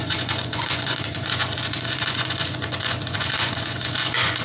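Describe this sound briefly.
Milk and ghee crackling in a hot non-stick pan: a dense run of small pops.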